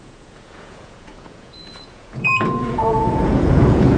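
Elevator at a landing: a short high beep about two seconds in, then a click and a chime of a few held tones, followed by a steady low rumble as the lift doors open.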